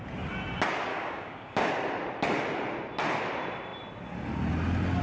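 Gunshots: four sharp bangs less than a second apart, each with a long echoing tail. A steady low rumble of traffic follows near the end.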